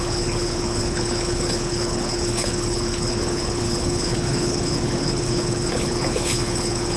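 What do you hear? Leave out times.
Crickets trilling steadily at a high pitch, over a steady low hum, with a couple of faint clicks.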